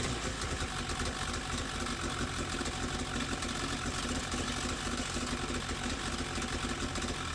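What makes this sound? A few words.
snowmobile engine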